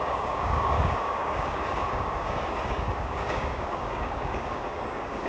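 Passenger coaches of a long train rolling away over the rails: a steady rumble of wheels on track that slowly fades as the train recedes, with a low thump about half a second in.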